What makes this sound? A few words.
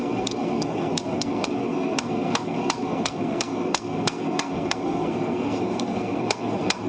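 hammer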